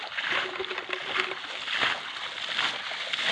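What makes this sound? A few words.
water splashing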